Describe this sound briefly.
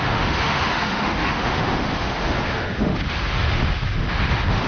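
Skis sliding and carving down groomed snow at speed, with wind rushing over the camera microphone: a steady rushing noise that briefly dips a few times.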